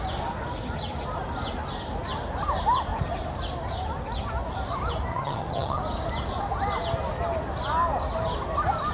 Westufer des Orankesees, Orankestrand, Berlin, Germany - Kids enjoying open air swimming heard from across the lake
Such beautiful warm weather - 28C, sun and blue sky. Kids enjoying open air swimming pools is one of Berlin's definitive summer sounds. Regularly mentioned as a favourite. The loudspeaker announcements reverberate around the lake.